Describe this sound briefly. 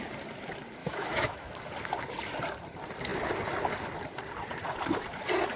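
Water splashing and sloshing around a wingfoil board, mixed with wind rushing over a phone microphone carried in a life-jacket pocket, with uneven knocks and rubbing.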